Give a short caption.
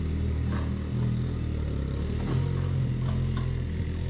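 Honda Recon 250 ATV's single-cylinder engine running as the four-wheeler is ridden around, its engine note shifting up and down with the throttle.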